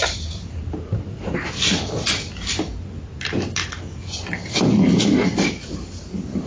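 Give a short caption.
Handling noise of a network cable and plastic tester parts.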